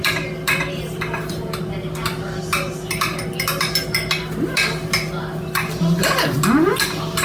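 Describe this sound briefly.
Metal spoons clicking and scraping against small ceramic ramekins as several people eat, in light, irregular taps over a steady low hum.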